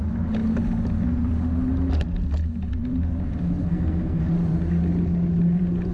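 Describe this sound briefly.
A small motor drones steadily over a constant low rumble.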